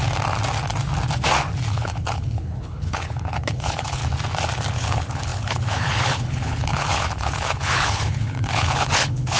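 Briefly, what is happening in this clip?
Crumbly, dusty concrete chunks crushed by hand over an upturned plastic colander: gritty crunching and crackling as grit and powder fall onto the plastic mesh, in spells with short pauses between handfuls, over a steady low rumble.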